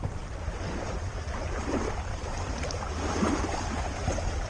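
Steady wind buffeting the microphone, with faint lapping of lake water at the shore. One brief tick about three seconds in.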